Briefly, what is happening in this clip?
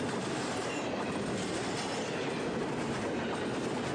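Freight train rolling past, its steel wheels clicking over rail joints in a steady rumble and rattle.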